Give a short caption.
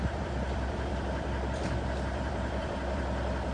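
Caterpillar diesel engine of a 1993 Peterbilt 379 idling steadily with a deep, even drone.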